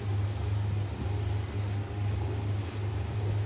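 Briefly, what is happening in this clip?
A boat's engine drones steadily, with water washing past and wind buffeting the microphone.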